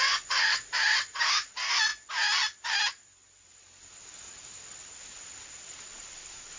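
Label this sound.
junglefowl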